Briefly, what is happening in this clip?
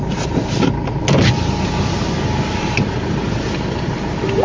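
Steady low engine and road rumble heard from inside a car in slow traffic.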